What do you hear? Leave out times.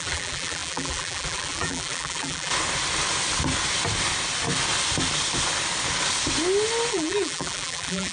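Crawdads sizzling in hot oil in a frying pan as they are stir-fried with shredded ginger: a steady hiss.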